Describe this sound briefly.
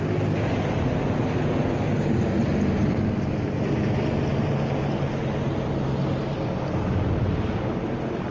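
Several military helicopters flying low overhead.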